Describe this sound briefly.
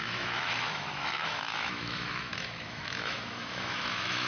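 Motocross dirt bikes racing on a dirt track, their engines revving up and down as the riders work the throttle through corners and jumps.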